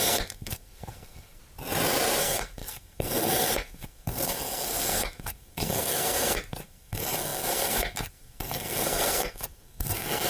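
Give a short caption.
A serrated knife slicing again and again through a moulded block of kinetic sand.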